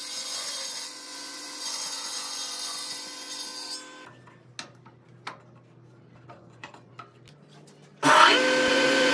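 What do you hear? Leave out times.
Table saw on a combination woodworking machine running and ripping a pine board lengthwise, a steady motor hum with the hiss of the blade cutting.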